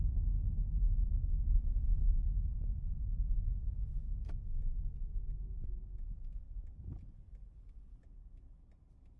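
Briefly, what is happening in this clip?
Steady low road and tyre rumble inside the cabin of a Toyota Alphard Hybrid minivan on the move, with no squeak or rattle from the door: the door noise has been cured with silicone spray.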